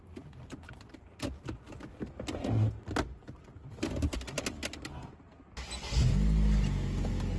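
Plastic centre-console trim clicking and knocking as it is pressed back into place around the gear shifter of a Perodua Myvi. About five and a half seconds in, the car's engine starts, loud for a moment, then settles to a steady idle.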